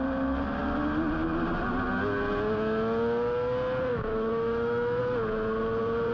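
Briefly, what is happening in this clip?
Honda CBR600RR inline-four sport bike engine at race pace, heard from onboard.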